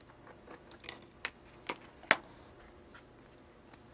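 A few light clicks and small knocks of metal, about a second apart with the sharpest a little past two seconds in, as a screwdriver backs out a truck mounting screw on a model train tender's metal frame and the small parts are handled.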